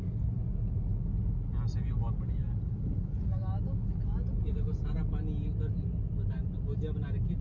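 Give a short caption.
Steady low road and engine rumble inside the cabin of a moving car, with quiet talking over it.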